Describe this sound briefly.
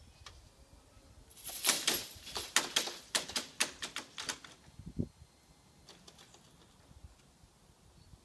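Level-crossing barrier booms coming to rest.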